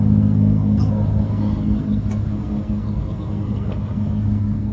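A steady, low engine hum, like a vehicle idling, fading away near the end, with a few faint clicks.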